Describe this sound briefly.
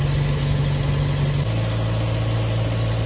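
An engine running steadily at constant speed, with a steady low hum.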